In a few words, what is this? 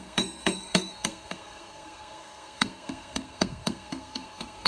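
hammer on anvil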